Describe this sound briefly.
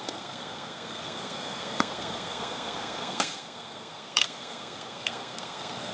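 River water rushing steadily, with about ten sharp knocks at irregular intervals over it and a steady high-pitched tone.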